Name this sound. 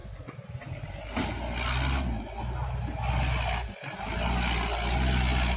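truck engine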